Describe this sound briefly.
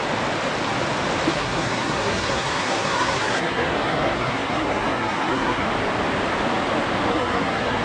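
Shallow stream rushing over a rocky bed: a steady wash of water noise.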